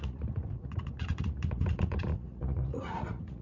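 Plastic ab-roller wheels rolling back and forth on a wooden floor and exercise mat, with a low rumble and a quick run of small rattling clicks.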